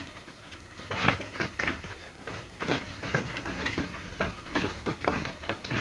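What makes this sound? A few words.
phone typing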